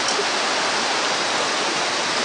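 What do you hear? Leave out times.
Babbling brook running: a steady rush of water.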